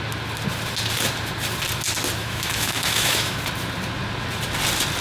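Plastic packaging wrap crinkling and crackling in a few quick bursts as the boxed bike is handled, over a steady low hum.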